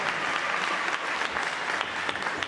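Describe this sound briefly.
Audience applauding steadily, many claps blending into an even patter.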